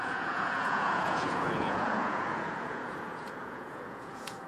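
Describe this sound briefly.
A road vehicle passing close by.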